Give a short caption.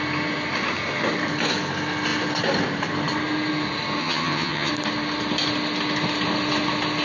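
Rear-loader garbage truck compacting a couch in its hopper: the engine speeds up to drive the hydraulic packer, eases back and speeds up again, while the furniture's frame cracks and crunches with many sharp knocks.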